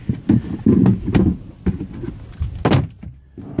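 Hard plastic storage box and hand tools being handled and set down: a series of separate knocks, clunks and clicks. The sharpest knock comes just before three seconds in.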